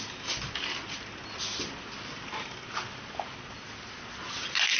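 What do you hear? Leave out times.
Styrofoam packaging being handled: a string of short rubbing and scraping noises.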